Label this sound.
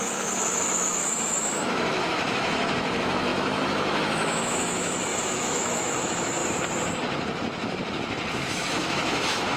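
backhoe engine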